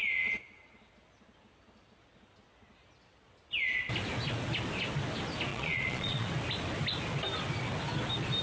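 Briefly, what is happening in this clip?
Bird chirps: short calls sliding down in pitch, repeated irregularly over steady outdoor background noise.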